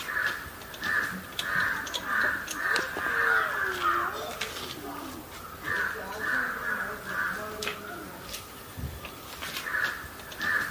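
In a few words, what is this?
crow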